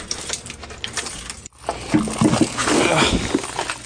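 A bunch of keys jangling on a ring as a key is turned in a doorknob lock. Partway through, the sound cuts off for a moment and is followed by louder clattering of clear plastic tackle boxes being handled.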